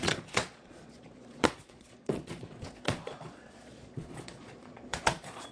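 Packing tape on a cardboard shipping box being slit with a small knife and ripped, giving several short sharp rips and crackles. The cardboard flaps are pulled open near the end.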